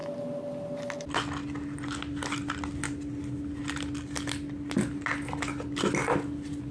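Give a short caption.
Plastic gachapon capsule being twisted open and the wrapped toy inside handled: scattered light plastic clicks and taps with crinkling of plastic wrapping.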